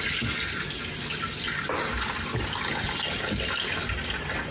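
Water poured in a steady stream into a Thermomix's stainless-steel mixing bowl, with a light knock about two seconds in.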